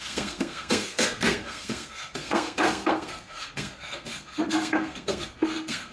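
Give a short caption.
Hammer driving nails into a plywood cabinet panel in several runs of sharp blows.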